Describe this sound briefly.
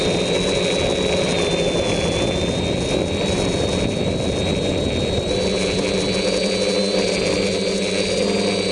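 DJI F550 hexacopter's six brushless motors and propellers running in flight, heard close from the onboard camera: a steady high whine with a lower hum beneath, its pitch dipping and recovering slightly a few times as the motors adjust their speed.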